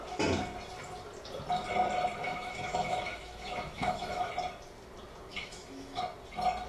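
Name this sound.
ladle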